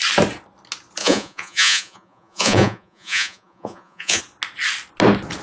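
Fluffy slime, made airy with shaving cream, being squeezed, pulled and poked by hand in a plastic bowl: irregular wet squelches and sticky crackling pops, two or three a second.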